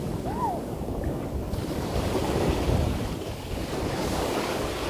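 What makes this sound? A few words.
waves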